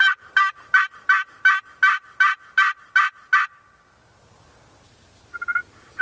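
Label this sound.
turkey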